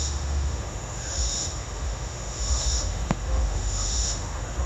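Insects calling outdoors in a high-pitched pulse that repeats about every second and a quarter, over a low rumble. A single sharp click sounds about three seconds in.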